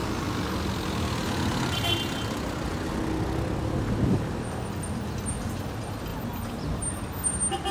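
Road traffic on a town street: motor vehicles running past in a steady rumble, with a brief horn toot about one and a half seconds in.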